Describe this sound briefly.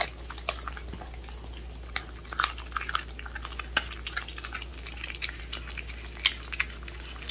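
A Welsh corgi chewing and biting into a whole raw chicken: irregular wet crunches and clicks of teeth on meat and bone, over a steady low hum.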